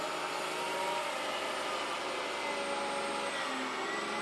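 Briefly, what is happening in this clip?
Diesel engine of a 2005 Cat 938 wheel loader running as it works, with its revs and a whine rising and falling.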